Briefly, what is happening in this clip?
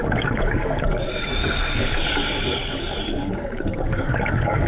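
Scuba diver's open-circuit breathing heard underwater.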